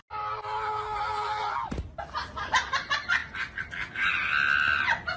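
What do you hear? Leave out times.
Voices shrieking and laughing.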